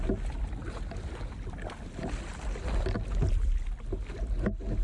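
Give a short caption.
Wind rumbling on the microphone and water sloshing against a sit-on-top kayak's plastic hull on open sea.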